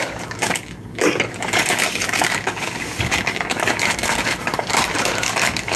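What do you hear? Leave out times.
Clear plastic bag crinkling and rustling as small plastic game pieces are pulled out of it.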